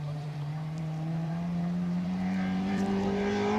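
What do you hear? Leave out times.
Rally car engine accelerating hard on a gravel stage, rising in pitch with two gear changes, growing louder as the car approaches and loudest as it passes.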